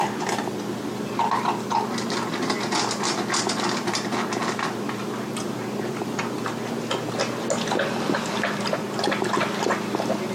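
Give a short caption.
German Shepherd puppy biting and gnawing a hard plastic Jolly Ball: irregular clicks and taps of teeth on plastic. A steady low hum runs underneath.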